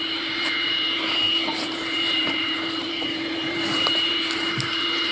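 Jet airliner engines running, a steady whine over an even rushing hum, heard from inside the passenger cabin.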